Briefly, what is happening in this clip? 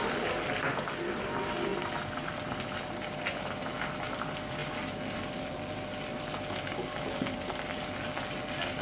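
Beaten eggs sizzling in a hot frying pan as they are scrambled, with a few sharp clicks of silicone-tipped tongs against the pan.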